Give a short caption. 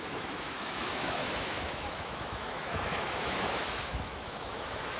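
Small waves breaking and washing up over sand at the shoreline.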